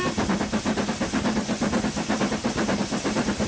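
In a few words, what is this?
steam locomotive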